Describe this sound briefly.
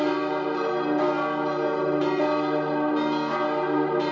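Church bells of a four-bell tower peal tuned E-flat, G, B-flat and E-flat, cast in 1888 by Rüetschi of Aarau, ringing together in a continuous swinging peal.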